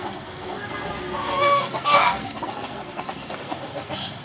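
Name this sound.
chicken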